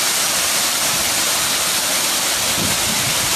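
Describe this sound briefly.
Waterfall pouring into a rocky river pool.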